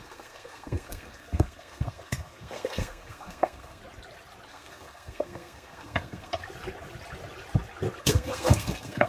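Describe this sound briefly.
Spring water trickling and splashing out of a rock crevice.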